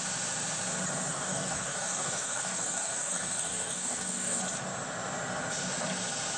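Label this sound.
chamfering machine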